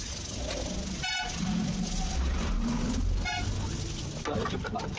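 Two short vehicle-horn beeps from road traffic, about two seconds apart, over the low rumble of a passing vehicle, with a few light knocks near the end.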